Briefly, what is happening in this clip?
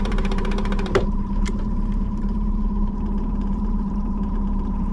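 Outboard motor running steadily while trolling, a constant hum.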